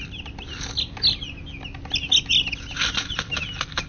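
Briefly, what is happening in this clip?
A flock of newborn chicken chicks peeping continuously, many short high chirps overlapping. A few brief louder scuffs break in.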